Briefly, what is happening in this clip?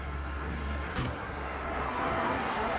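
Road traffic: cars passing one after another, each swelling and fading.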